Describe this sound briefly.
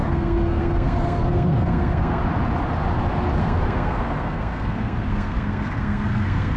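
Steady outdoor background of road traffic and wind on the microphone: a low, even rumble with a faint engine hum in it.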